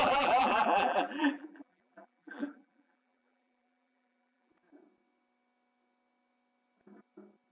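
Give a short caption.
A man laughing loudly without words.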